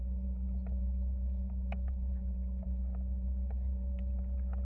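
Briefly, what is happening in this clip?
The towing boat's motor running steadily at an even pitch over a low rumble, with scattered small ticks of water slapping against the stand-up paddleboard.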